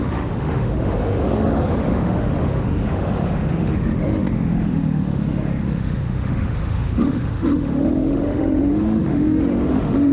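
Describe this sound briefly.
Motocross dirt bike engine heard from on board, revving up hard and dropping off again and again as the rider accelerates out of turns and backs off. There is a steady rush underneath.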